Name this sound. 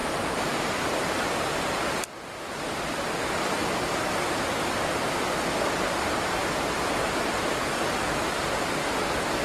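waterfall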